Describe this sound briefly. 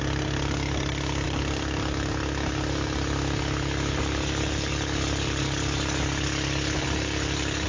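459cc four-stroke engine on a Mud-Skipper Sport surface-drive mud motor running steadily under load, pushing a jon boat along, over a steady hiss.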